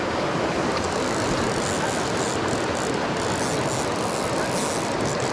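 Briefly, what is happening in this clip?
Rushing creek water running fast over rocks, with the mechanical whirr of a fishing reel being worked as a hooked salmon is played.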